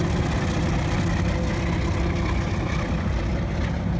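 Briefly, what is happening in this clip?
Diesel freight locomotive approaching and passing.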